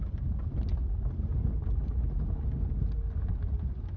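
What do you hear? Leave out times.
Subaru rolling over a rough grass-and-gravel track, heard from inside the cabin.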